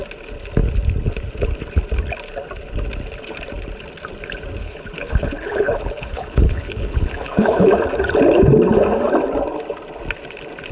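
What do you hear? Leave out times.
Water sloshing and gurgling close to the microphone.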